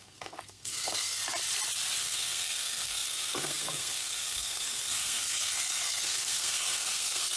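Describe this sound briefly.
Raw chicken breast pieces frying in hot oil in a nonstick pan.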